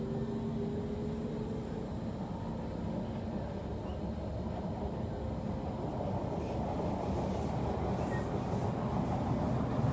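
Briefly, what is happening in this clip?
Kawasaki C151 electric metro train running, heard from on board.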